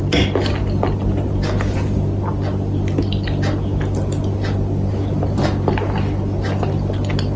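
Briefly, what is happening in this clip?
Knife and fork clinking and scraping on a plate, with soft chewing, over a steady low hum.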